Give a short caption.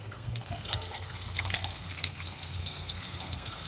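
Sliced okra frying in hot oil in a wok.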